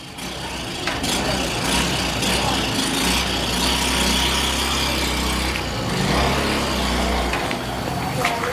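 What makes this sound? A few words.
engine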